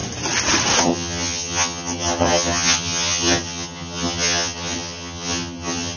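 Plastic courier mailer bag and plastic wrapping rustling and crinkling in short, irregular crackles as a cardboard shoe box is pulled out and handled.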